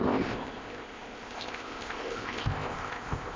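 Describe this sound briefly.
Double-bladed kayak paddle strokes splashing and dripping in river water, with water lapping at the hull.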